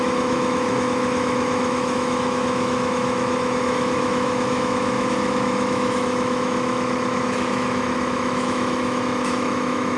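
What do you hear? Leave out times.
Common rail injector test bench running: its electric motor and high-pressure pump give a steady machine sound with several steady tones.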